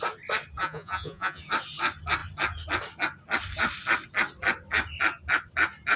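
An animal calling in a fast, even run of short calls, about four a second, louder in the second half and stopping just before the end.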